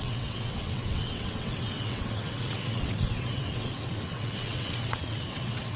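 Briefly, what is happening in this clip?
Outdoor ambience of birds singing and a steady high-pitched insect drone.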